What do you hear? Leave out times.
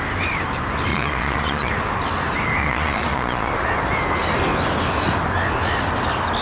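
Birds calling outdoors.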